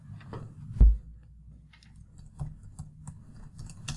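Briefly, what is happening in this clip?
Typing on a computer keyboard.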